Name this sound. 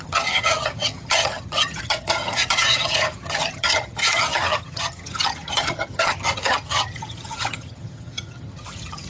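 washing parts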